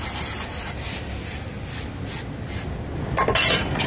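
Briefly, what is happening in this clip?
Small glass tea glasses clinking against each other and a metal bowl as they are washed by hand in a basin of water.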